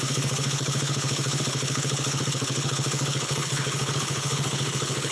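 Dirt bike engine running at steady low revs with an even, rapid chug, not revving up.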